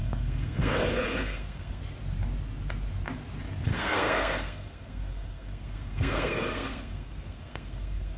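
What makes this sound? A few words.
cross stitching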